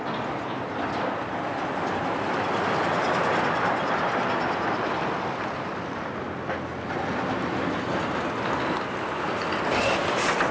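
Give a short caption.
Heavy lorries driving over a railway level crossing: engine and tyre noise builds and stays loud.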